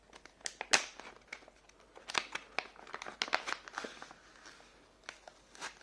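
Packaging being handled and opened around a new wristwatch: irregular light crinkles and sharp little clicks, the sharpest about a second in, with busier stretches in the middle.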